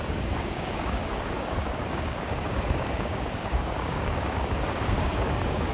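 Steady rush of sea surf at high tide, with wind buffeting the microphone in uneven low rumbles.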